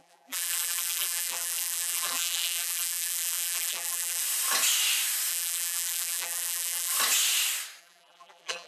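Homemade compressed-air engine with cam-operated spool valves running slowly on air: a loud steady hiss of escaping air with a pair of sharp puffs about every two and a half seconds as the valves open and close each turn. The hiss dies away near the end.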